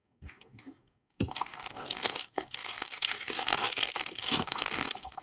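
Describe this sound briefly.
Clear plastic wrapper of a trading-card hanger pack being torn open and crinkled by hand.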